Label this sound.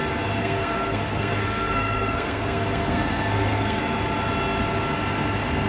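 pelletizing line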